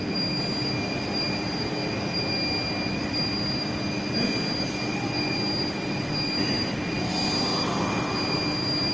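Steady room noise of a large hall: an even rushing hiss with a low hum and a faint, high-pitched steady whine.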